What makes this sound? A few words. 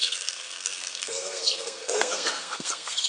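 bird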